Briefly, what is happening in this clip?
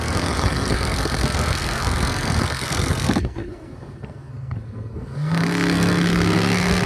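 Off-road vehicles' engines revving up and down as they drive over sand dunes.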